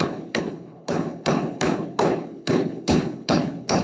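Claw hammer driving a nail into a two-board wooden window header: a steady run of sharp strikes, about two and a half a second.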